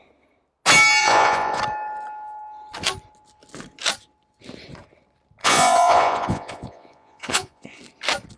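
Two 12-gauge pump-action shotgun blasts firing buckshot, about five seconds apart, each ringing out for over a second. Short sharp clacks from working the pump action come between and after them.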